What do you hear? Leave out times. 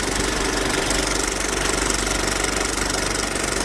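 Steady mechanical running noise with constant hiss and a low hum, unchanging throughout.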